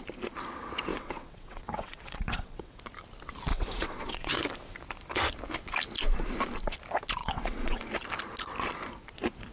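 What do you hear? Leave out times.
Close-up eating sounds: chewing and crunching mouthfuls of rice and fried fish, with soft clicks of fingers mixing rice on the plate.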